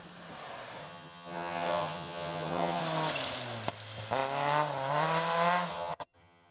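Saloon rally car at speed on a gravel stage, engine revving hard as it approaches and passes, with tyre and gravel hiss. The pitch rises and falls, with a short break about three and a half seconds in. The sound cuts off suddenly near the end, leaving a faint steady engine hum.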